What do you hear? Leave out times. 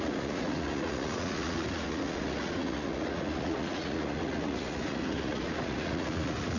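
Union Pacific freight train of tank cars rolling past at close range, its wheels clattering on the rails.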